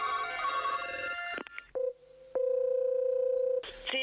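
A telephone ringing with a dense, trilling tone for about a second and a half, then two clicks. A steady telephone ringback tone on the line follows, sounding once for over a second as the call is placed.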